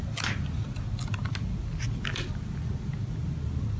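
Paper sticker handled and pressed onto a sticker album page: a few light crackles and clicks, the sharpest about two and a half seconds in.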